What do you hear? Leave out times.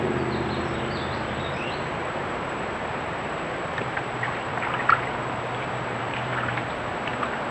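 Trail camera's outdoor sound.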